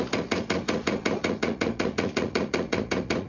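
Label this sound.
fuel pump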